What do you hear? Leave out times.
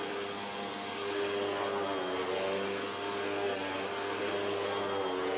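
Hoover WindTunnel upright vacuum cleaner running loud as it is pushed over carpet, its motor whine steady but wavering slightly in pitch and loudness.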